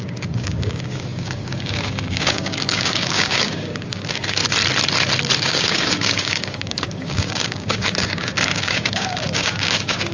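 Plastic candy wrappers crinkling and crackling as they are handled and squeezed: first a clear cellophane sachet, then a shiny foil-plastic wrapper. The crackling is loudest in the middle.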